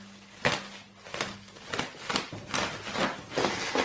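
Plastic stretch wrap crinkling and tearing as it is cut and pulled off a powder-coated motorcycle frame: an irregular run of sharp crackles and snaps.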